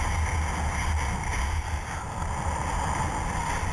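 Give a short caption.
Wind buffeting the microphone with a low rumble while skis scrape and hiss across firm snow, the scraping swelling and fading with each turn.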